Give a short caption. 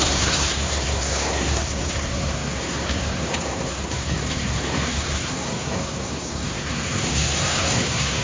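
Spray of water hissing steadily and spattering against a car's body panels, wheel and glass, running off onto wet concrete.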